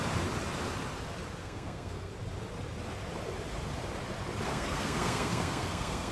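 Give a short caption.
Sea surf washing onto the beach in a steady rush.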